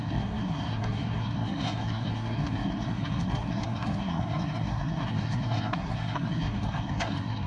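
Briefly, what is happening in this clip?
MultiOne mini loader's engine running steadily.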